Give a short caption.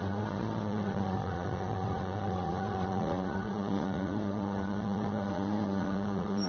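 New Holland RG140B motor grader's diesel engine running steadily under load, heard from inside the cab.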